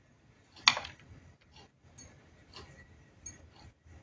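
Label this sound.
hand handling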